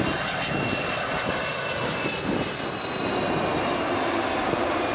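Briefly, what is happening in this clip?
Boeing 767-200ER's twin turbofan jet engines on landing approach, passing low overhead.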